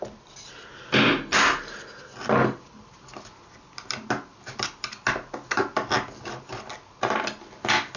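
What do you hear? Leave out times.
Irregular metallic clinks, taps and scrapes of a rusty pocket knife being taken apart by hand: its steel liners, pins and a steel pry rod knock against each other and a wooden workbench. A few clinks ring briefly.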